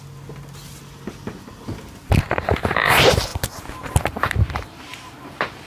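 Handling noise from a phone's microphone. A sharp knock, then about a second of rustling and scraping, a quick run of small clicks, and one last click near the end.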